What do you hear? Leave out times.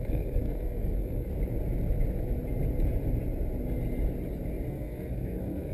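A car driving on a paved road, heard from inside its cabin: a steady low rumble of road and engine noise with small swells in level.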